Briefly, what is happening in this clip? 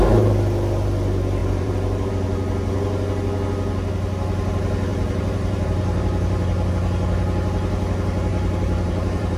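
Lexus GS F's 5.0-litre V8 cold-starting through its stock mufflers.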